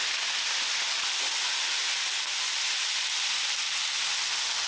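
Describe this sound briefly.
Fish fillets sizzling as they fry in hot oil in non-stick pans. A couple of sharp clicks come first.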